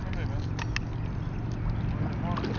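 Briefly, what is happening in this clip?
River water sloshing around a wading angler's legs, under a steady wind rumble on the microphone, with brief voices and a few small clicks.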